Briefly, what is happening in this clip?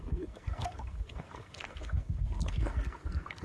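Small waves on a lake lapping and splashing irregularly against the shore, with a low rumble of wind on the microphone now and then.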